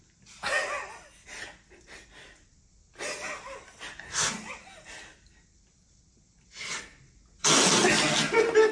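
Several short bursts of a person's non-speech vocal sounds, the last one louder and longer near the end.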